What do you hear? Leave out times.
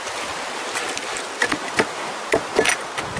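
Small hatchet chopping into dry earth and roots: a few faint strikes.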